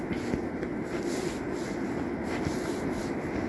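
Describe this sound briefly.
Soft, regular footsteps walking along a carpeted aisle over a steady low hum.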